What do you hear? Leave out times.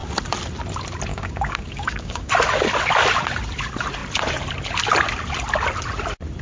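River water splashing and sloshing in irregular bursts around a person wading and groping by hand in the shallows, with scattered small knocks.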